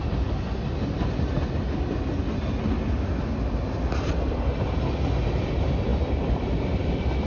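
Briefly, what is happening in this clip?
Norfolk Southern mixed freight train's cars (covered hoppers, boxcars, gondolas) rolling by: a steady low rumble of steel wheels on the rails with faint scattered clicks.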